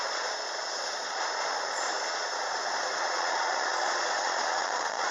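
JR Shikoku 7000 series electric train standing at the platform with its onboard equipment running: a steady hissing hum with faint high whines, growing slowly louder.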